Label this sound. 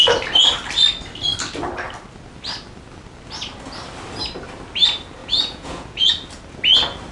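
duckling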